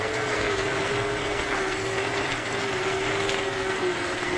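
Electric motocross bike's motor running with the rear wheel spinning free on a stand, driving the jackshaft and chain: a steady motor whine over a constant mechanical rattle, the whine's pitch sagging slightly toward the end. This is the motor's first successful run after its peak torque setting was corrected.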